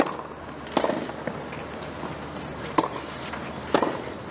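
Tennis rally on a grass court: sharp racket-on-ball hits, about one a second with a longer gap in the middle, over a steady background hush.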